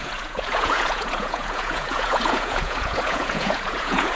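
Shallow seawater sloshing and trickling around feet wading over soft, squishy wet sand, full of small irregular crackles and splashes.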